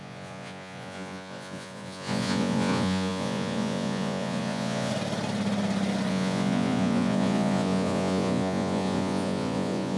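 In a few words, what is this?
racecar engine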